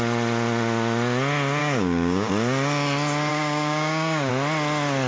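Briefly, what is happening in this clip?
Two-stroke chainsaw running at full throttle while cutting into a standing tree trunk to fell it; the engine note sags and recovers again and again as the chain bites into the wood.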